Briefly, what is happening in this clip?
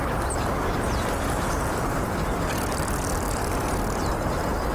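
Steady roar of distant road traffic, with faint, short, high-pitched ticks and chirps scattered through it.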